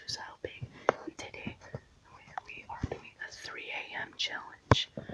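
A person whispering close to the microphone, with a few sharp clicks and knocks from the camera being handled, the loudest near the end as it swings away.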